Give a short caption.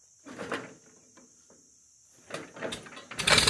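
Cold hand-crank start of a 1947 Farmall C's four-cylinder engine.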